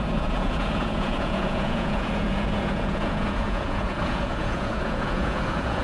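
Norfolk Southern freight train rolling past, a steady rumble and rush of wheels on rail with no break in it.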